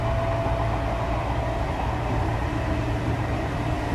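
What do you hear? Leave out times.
Chopper-controlled Odakyu 8000 series electric train running, heard from inside the car: a steady low rumble of the wheels on the rails, with a motor whine that rises slowly in pitch as the train gathers speed.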